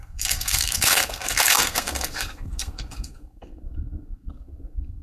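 A trading-card pack wrapper being torn open and crinkled, a crackling rip that is loudest about a second in and dies away after two or three seconds, followed by a few faint clicks.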